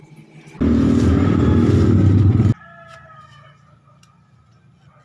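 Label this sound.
vehicle engine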